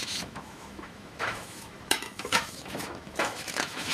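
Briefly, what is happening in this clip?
Sheets of paper being handled and slid across a table, rustling in irregular bursts, with a few sharp clicks and taps mixed in.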